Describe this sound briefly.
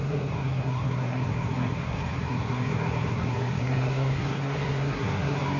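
Tractor engine running steadily while the tractor works through mud.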